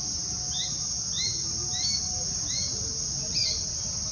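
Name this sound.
insects and birds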